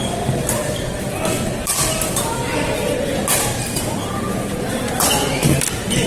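Badminton rackets striking a shuttlecock in a rally: about six sharp, crisp hits at irregular intervals, ringing in a large echoing hall over a background murmur of voices.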